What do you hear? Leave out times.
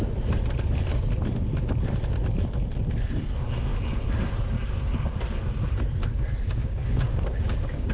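Cyclocross bike riding fast over grass and gravel, heard through a bike-mounted camera: steady wind buffeting on the microphone, with many small rattles and knocks from the bike on the rough ground.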